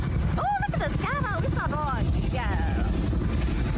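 Tandem-rotor CH-47 Chinook helicopter flying low overhead, its rotors beating in a loud, steady low throb.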